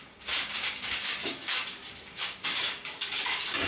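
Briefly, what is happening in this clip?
Irregular clicks, knocks and rattles of a metal lever-handle lockset as its outer half is pushed and seated into the door.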